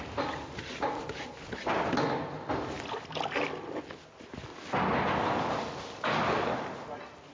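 Metal sheep-pen gates and hurdles clattering and banging as a ram is handled, with several sudden loud clangs that ring on briefly, under indistinct voices.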